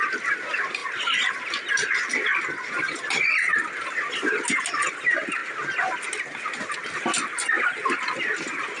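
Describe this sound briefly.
A large flock of broiler chickens calling continuously, many overlapping peeps and clucks forming a steady chatter.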